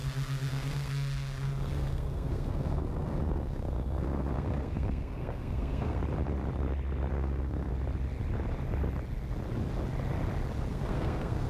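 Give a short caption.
Yuneec Typhoon G camera drone in flight, its propellers and motors picked up by the onboard camera as a loud, steady hum with wind buffeting the microphone.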